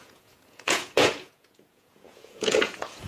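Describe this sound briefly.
A plastic water bottle knocking and crinkling against a wooden floor.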